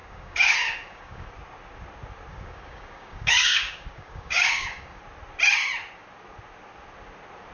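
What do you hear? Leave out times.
Alexandrine parakeet squawking.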